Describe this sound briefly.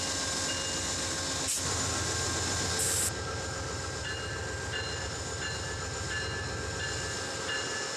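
Amtrak passenger train led by a GE Genesis diesel locomotive passing close by.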